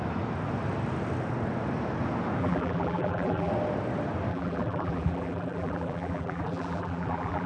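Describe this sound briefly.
Steady outdoor roar of airport and road traffic, with distant jet aircraft engines.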